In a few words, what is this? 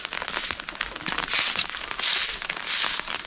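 footsteps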